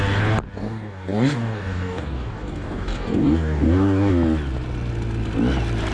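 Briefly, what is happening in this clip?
KTM 150 XC-W two-stroke single-cylinder dirt bike engine revving up and down constantly with the throttle.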